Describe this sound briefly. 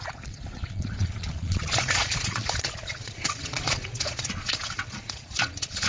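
Shallow muddy water sloshing and splashing as fish are grabbed by hand and put into a metal pot of water, with a few sharp splashes.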